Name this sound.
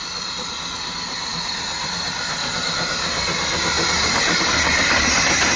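steam train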